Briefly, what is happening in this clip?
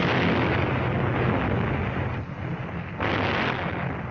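Atomic bomb blast on an old film soundtrack.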